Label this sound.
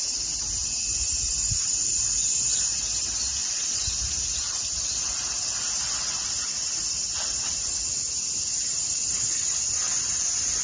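cicadas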